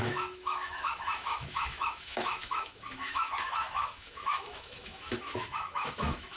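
Rapid high-pitched yips from an animal, several a second, broken by three sharp knocks, the loudest just after the start.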